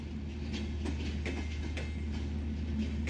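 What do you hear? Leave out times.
Bangladesh Railway intercity passenger coaches rolling past at speed, their wheels clattering over the rail joints in a continuous run of clicks over a steady low hum.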